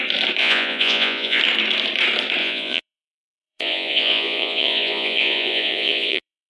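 Tap water pouring into a plastic tub and splashing on the water already in it as the tub fills. The sound breaks off twice, for under a second each time.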